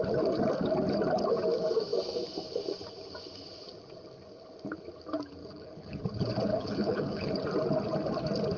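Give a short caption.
Scuba diver breathing through a regulator underwater: a high hiss on each inhale.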